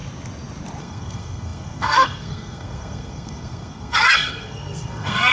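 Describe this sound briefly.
Macaws squawking.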